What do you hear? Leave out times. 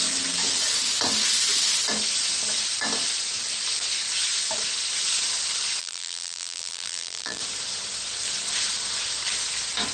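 Sliced pork sizzling in hot oil and curry paste in a steel wok.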